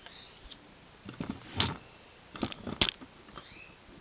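Stiff cardboard game cards being handled and laid down on a wooden table: a handful of light taps and card slaps, in two clusters a little before two seconds in and around three seconds in.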